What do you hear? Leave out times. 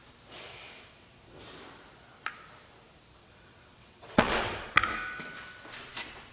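Metal parts being handled and set down on a workbench: a light click.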